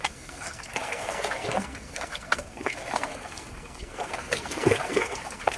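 Feet wading through shallow water in a stone-lined tunnel: irregular splashing and sloshing with each step, loudest about four and a half seconds in.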